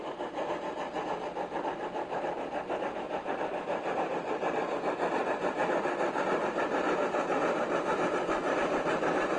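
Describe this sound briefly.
Mallet 0-4-4-0 narrow-gauge steam tank locomotive working hard up a 1 in 25 gradient with a heavy five-carriage train. It gives a rapid, steady beat of exhaust that grows louder as it draws near.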